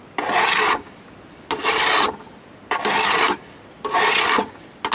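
Steel knife blade scraped across a sharpening stone in five even strokes, about one a second, each a short rasp of about half a second.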